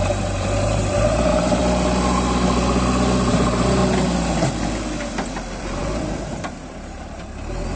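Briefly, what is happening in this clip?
JCB 3DX backhoe loader's diesel engine running hard. The revs drop and climb back up several times as the machine works.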